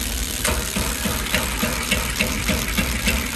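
Steady road and engine noise of a car driving, a low rumble under an even hiss with a few faint ticks.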